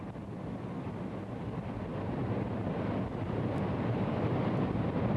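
Floodwater rushing through the eroding breach of an earthen cofferdam: a steady, deep rushing noise that grows gradually louder.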